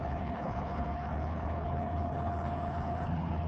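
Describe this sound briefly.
A John Deere tractor engine running steadily while it drives.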